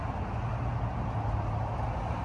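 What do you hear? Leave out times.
Steady rumble of distant engine noise.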